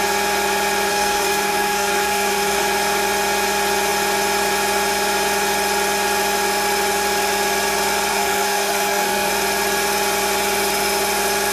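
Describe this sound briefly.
Hafco AL-960B metal lathe running steadily under load with a constant whine while the tool takes a heavy cut in hard steel, removing excess material.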